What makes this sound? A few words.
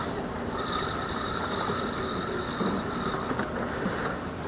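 fishing reel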